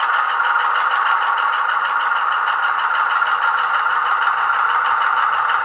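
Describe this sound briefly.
DCC sound decoder playing a Class 35 Hymek diesel's Maybach engine sound (Legomanbiffo sound file) through a small 26x14x7 bass-enhanced speaker in a moving model locomotive.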